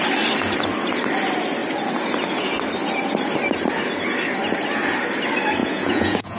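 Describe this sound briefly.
Outdoor lakeside ambience: insects keeping up a steady high-pitched drone with regular chirping, faint birds, and a few short sharp clicks.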